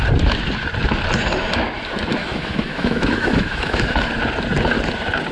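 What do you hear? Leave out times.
Wind buffeting the microphone of a downhill mountain bike ridden fast, over the steady rush of knobby tyres on loose, dusty dirt. Frequent knocks and rattles as the bike hits bumps.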